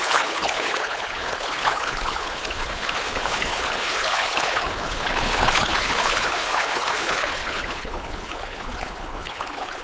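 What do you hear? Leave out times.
Wind ambience.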